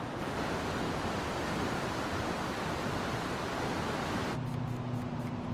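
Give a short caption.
River water rushing steadily.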